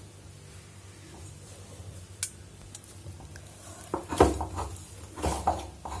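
Hands kneading maida and ghee dough in a bowl: faint soft thumps and squishes as the dough is pressed into a ball, coming several times in the second half, with a single small click near the middle.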